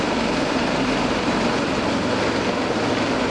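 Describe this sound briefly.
A formation of four Westland Lynx helicopters flying past: the fast, even chop of the main rotors under a broad turbine rush that swells as they pass.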